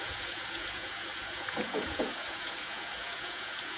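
Sliced leeks frying in a pan, a faint steady sizzle, with a couple of soft small knocks about two seconds in.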